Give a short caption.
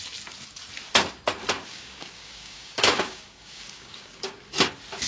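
Split firewood sticks knocking against each other and against a steel fire pit as they are set in by hand, a handful of sharp separate clunks.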